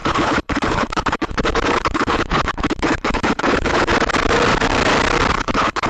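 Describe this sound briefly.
KTM off-road motorcycle engine running under throttle while riding up a dirt slope, very loud at the bike-mounted camera, with brief dips in level a few times as the throttle comes off.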